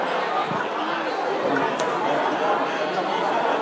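Many guests chattering at once in a large hall, no single voice standing out, with one sharp click about halfway through.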